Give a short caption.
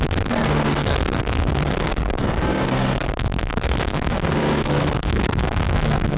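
3W gasoline engine of a giant-scale RC model plane running in flight, heard loud and close from a camera mounted on the airframe, together with heavy wind rush. The engine note shifts up and down again and again as the throttle changes.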